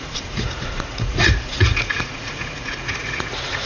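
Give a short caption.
Metal knocks, clinks and light scraping as the cylinder head of a 2010 Yamaha YZ250F engine is worked loose and lifted off the cylinder by hand.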